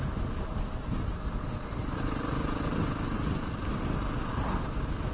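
Honda XR650R's single-cylinder four-stroke engine running steadily, heard through a dense low rumble.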